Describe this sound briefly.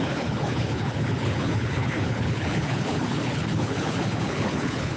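KAI CC 206 diesel-electric locomotive hauling a train of fuel tank wagons pulls out and rolls past at close range.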